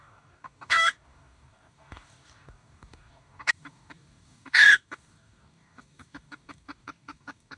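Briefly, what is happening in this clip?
Red junglefowl hen cackling, the call a hen uses to summon the rooster.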